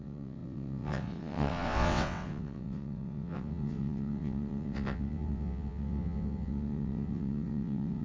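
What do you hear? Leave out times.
An industrial overlock (serger) machine's motor hums steadily.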